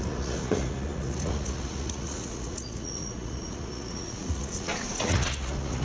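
London Underground Piccadilly line train running on the rails, heard from inside the carriage: a steady rumble, with another train passing close alongside at first. A few sharp clacks come about five seconds in as the train runs into the station platform.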